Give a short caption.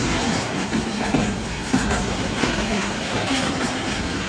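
Long freight train's wagons rolling steadily past, wheels clicking over the rail joints.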